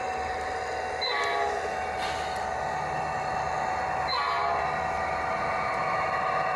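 Sound-equipped large-scale model of a Norfolk Southern GP-60 diesel locomotive giving two short horn blasts through its onboard speaker, the second louder, over its steady diesel running sound.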